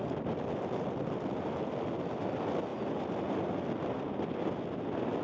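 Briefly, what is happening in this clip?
Steady wind noise on the microphone, an even, unbroken rushing without any distinct events.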